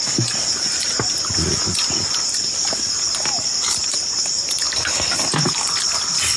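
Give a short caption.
Steady high-pitched chirring of night insects, with a few light clicks of a metal spoon against a metal cooking pot as soup is ladled.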